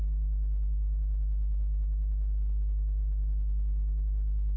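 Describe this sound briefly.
A loud, steady low-pitched hum that holds one pitch and never changes.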